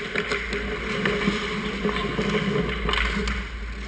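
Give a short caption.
Ice hockey play picked up from the goal: skate blades scraping and carving the ice, sticks and pucks clacking, and players calling out.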